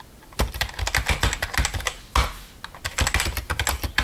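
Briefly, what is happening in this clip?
Computer keyboard typing: fast runs of key clicks broken by short pauses, with a few sharper, louder key strikes.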